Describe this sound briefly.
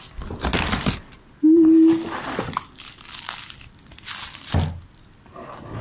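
Bubble wrap and packing paper crinkling and rustling as they are pulled from a box and handled, in a run of short bursts.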